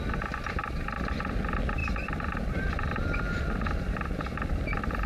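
Wind buffeting the microphone over the rush of water along the hull of a small sailboat under way, with a fast crackling rattle above it.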